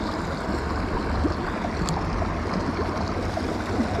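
Small creek running steadily over a rocky riffle, with one brief high tick about two seconds in.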